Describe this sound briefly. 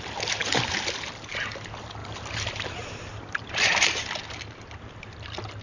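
Shallow surf water splashing and trickling as a hooked striped bass is pulled in and grabbed at the angler's feet. There are several short splashes.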